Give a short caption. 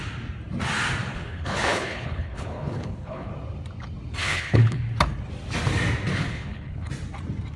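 Hands handling the opened plastic housing and wiring of a robot vacuum.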